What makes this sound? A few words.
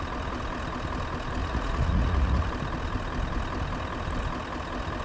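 car engine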